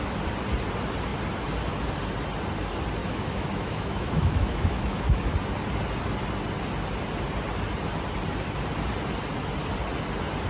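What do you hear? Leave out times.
Heavy downpour, a steady rush of rain, with a few brief low rumbles.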